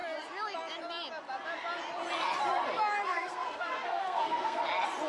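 Cafeteria crowd chatter: many voices talking over one another, none clear enough to make out words.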